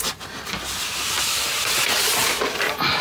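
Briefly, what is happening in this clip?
Plastic release film rustling and crinkling as it is peeled back from the sticky face of a rolled diamond painting canvas and the canvas is unrolled.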